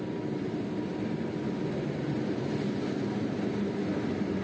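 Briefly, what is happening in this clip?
Diesel locomotive hauling a passenger train, approaching through the station. Its engine drone grows steadily louder as it draws near.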